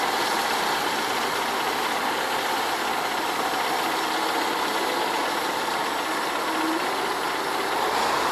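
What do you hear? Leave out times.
Kirovets K-700 articulated tractor's diesel engine running while it drives through loose sand.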